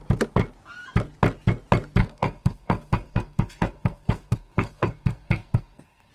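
Stone pestle pounding dry red pepper, salt and sugar in a stone mortar: a steady run of sharp knocks, about four a second, that stops near the end.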